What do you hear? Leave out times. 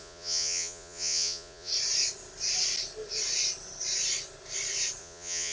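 Siphon-feed compressed-air spray gun spraying red-lead primer, its trigger squeezed and released over and over.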